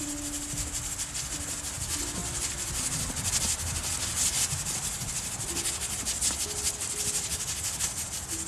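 Dense crackling hiss from a steaming pressure cooker set over a wood or charcoal fire. It runs unbroken and cuts off suddenly near the end.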